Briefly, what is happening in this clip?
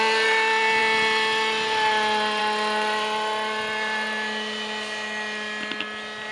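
Petrol engine and rotors of a Vario radio-controlled scale Robinson R22 helicopter in flight: a steady, pitched engine-and-rotor drone that drifts slightly up and down in pitch and swells and fades in loudness as the helicopter moves about.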